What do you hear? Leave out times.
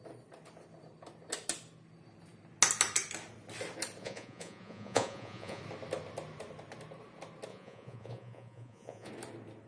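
Hands handling the plastic case of an APC Back-UPS RS 600 and working its rear-panel screws with a small screwdriver: irregular clicks, taps and knocks of plastic and metal, with a few louder clatters.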